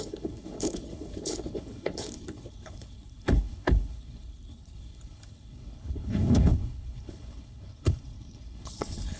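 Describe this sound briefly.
Plastic interior trim panels and a speaker bezel being handled and fitted back into a 1986 Pontiac Fiero GT's cabin.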